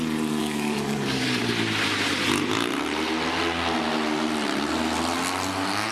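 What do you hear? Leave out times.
Fiat 126p rally car's air-cooled two-cylinder engine driven hard, its revs climbing and falling over and over as it accelerates, shifts and lifts for corners, with a few abrupt breaks.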